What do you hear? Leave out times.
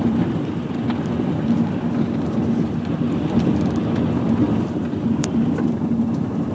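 Subaru driving through a hailstorm: a steady road and engine drone with fine ticks of hail on the body.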